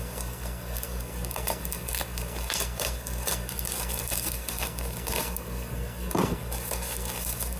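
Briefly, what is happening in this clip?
Foil-lined insulated bubble mailer crinkling and tearing as it is slit with a razor knife and pulled open by hand: scattered crackles.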